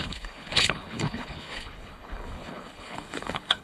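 Footsteps and branches brushing and scraping as someone pushes through dense forest undergrowth, with a few sharp snaps, the loudest about a second in.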